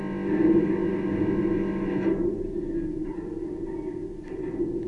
steps on the spiral staircase, also generator or aircon noise, contact mic recording